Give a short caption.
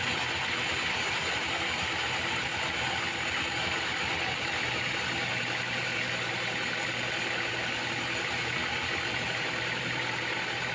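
Sawmill band saw running steadily and ripping a trembesi (rain tree) plank, a constant mechanical drone mixed with the hiss of the blade in the wood.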